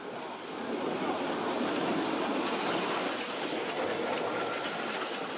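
Small narrow-gauge steam locomotive passing at close range: an even rush of noise that swells about half a second in as it draws level and stays loud.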